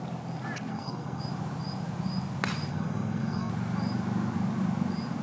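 A cricket chirping steadily in short, high chirps about two a second, over a faint low background hum. A single sharp click comes about two and a half seconds in.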